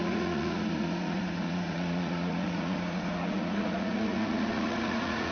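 Unimog 404's petrol straight-six engine held at steady high revs under load as the truck works through deep mud.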